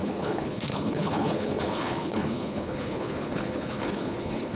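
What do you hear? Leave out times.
A plug, cord and plastic lamp being handled and set down on a wooden table.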